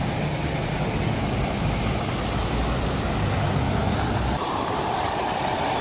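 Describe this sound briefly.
Public fountain water splashing into its basin, a steady rushing hiss.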